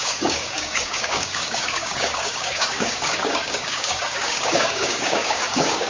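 Bathwater churning in a jetted tub with the jets running, a steady rushing hiss of water.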